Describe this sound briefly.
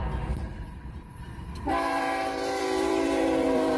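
A CSX GE ES44AH diesel locomotive's multi-chime air horn sounds for the road crossing as the train approaches.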